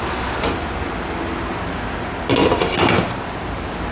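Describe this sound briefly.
Glass lid set down on a nonstick frying pan.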